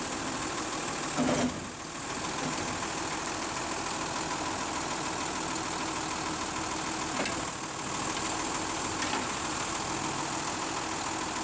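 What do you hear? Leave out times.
Engine of a 2015 Autocar Xpeditor side-load garbage truck idling steadily.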